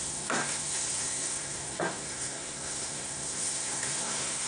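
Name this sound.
frying eggs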